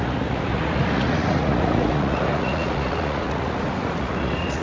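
Steady rush of road traffic crossing the bridge, mixed with wind on the microphone.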